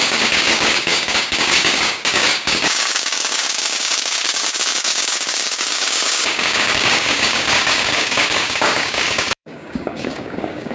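Strings of firecrackers going off in a dense, rapid, continuous crackle of bangs. For a few seconds in the middle it sounds thinner, without its low end. About two-thirds through it cuts off for a split second, then carries on a little quieter.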